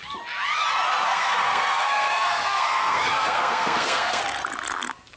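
A short thump, then a crowd cheering and screaming for about four and a half seconds, many voices wavering over one another.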